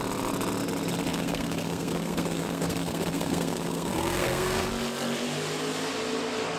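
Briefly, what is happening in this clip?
Small-tire drag race cars' engines.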